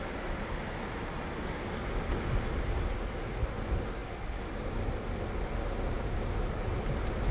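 Steady rushing noise of a bicycle ride: wind buffeting the microphone, with tyres rolling on the street.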